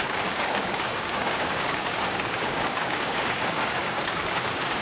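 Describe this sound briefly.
Steady rain falling on a tent: an even wash of many small drops, with no single loud hits standing out.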